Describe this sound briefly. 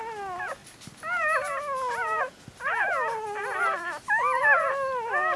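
Newborn puppies crying.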